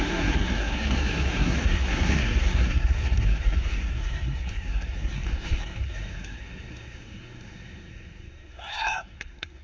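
Polaris RZR 1000 side-by-side's parallel-twin engine running at steady throttle, then the throttle closes about two and a half seconds in and the engine note falls away as the vehicle coasts, with rumbling ride and tyre noise slowly fading. Near the end comes a brief high-pitched call that rises and falls, then a few clicks.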